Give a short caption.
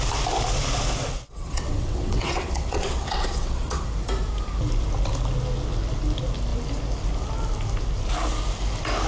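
Onion paste sizzling as it fries in hot oil in a metal kadai, stirred and scraped with a metal slotted spoon, with sharp clinks of the spoon against the pan.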